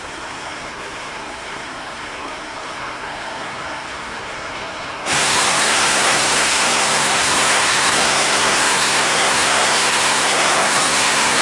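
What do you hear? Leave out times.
F/A-18 Super Hornet jet engines running at high power on a carrier flight deck: a steady, rushing jet roar.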